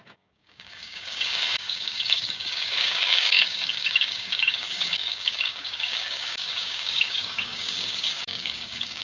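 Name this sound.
frying food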